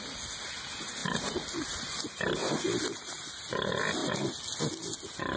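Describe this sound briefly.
Hereford piglets grunting.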